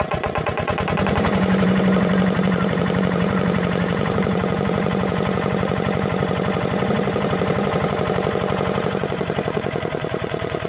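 Kirloskar 5 hp single-cylinder diesel water-pump engine, just hand-cranked, catching and picking up speed over the first second or so as its separate firing beats run together, then running steadily with a fast, even beat.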